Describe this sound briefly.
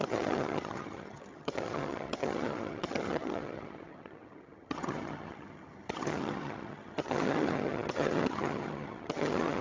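Leviathan firework cake firing.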